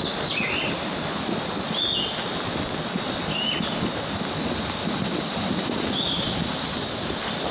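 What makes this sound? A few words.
waterfall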